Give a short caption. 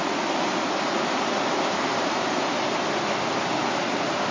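River water of the Falls of Dochart rushing loudly over rocky rapids: a steady, unbroken wash of water noise.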